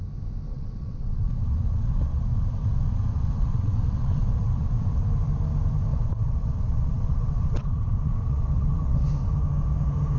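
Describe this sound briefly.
2004 GMC Savana 3500's 6.0-litre V8 idling, a steady low rumble.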